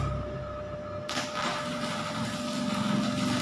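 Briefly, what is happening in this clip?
Stick-welding arc from a small 450 W inverter welder at 56 A with a 2 mm electrode, crackling and sizzling after a brief strike, growing louder.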